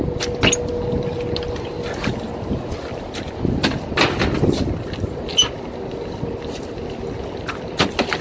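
Scattered metal clicks and knocks as the hinged filter access panel of a rooftop HVAC unit is opened and handled, with a filter being drawn out near the end, over a faint steady hum.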